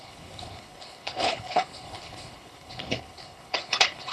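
Handling noise from a rifle being picked up: a few soft rustles and knocks, then a quick run of sharp clicks near the end as the rifle is lifted and handled.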